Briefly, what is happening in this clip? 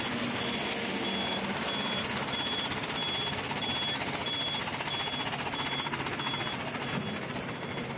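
Mobile crane's engine running loudly and steadily.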